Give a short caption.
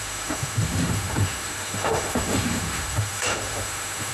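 Chopped onion sizzling in oil in a non-stick frying pan while it is stirred with a wooden spoon. Now and then there is a sharp knock of the spoon against the pan.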